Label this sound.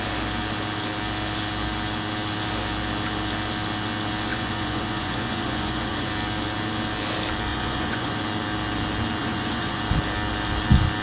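tattoo machine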